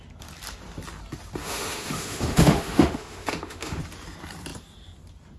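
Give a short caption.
Rustling and crinkling of cardboard and plastic packing as items are pulled out of a cardboard shipping box.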